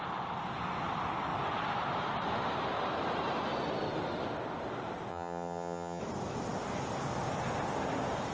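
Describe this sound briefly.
Heavy diesel trucks driving past on a highway, engine and tyre noise swelling and easing as each one goes by.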